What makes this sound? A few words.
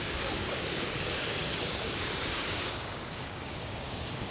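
stream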